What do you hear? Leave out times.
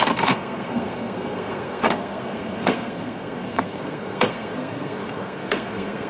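Scattered sharp clicks and knocks of plastic trim as a car's front grille is pressed into place, over a steady factory background hiss.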